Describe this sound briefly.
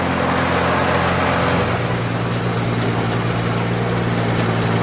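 Tilmor 520 row-crop tractor's engine running steadily while working the field.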